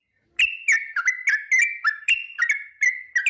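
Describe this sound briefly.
Yellow-vented bulbul singing loudly.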